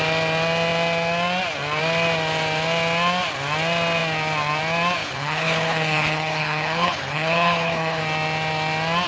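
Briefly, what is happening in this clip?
Homemade engine-driven circular saw bench ripping mahogany boards. The engine and the blade's whine drop in pitch each time the wood bites into the blade.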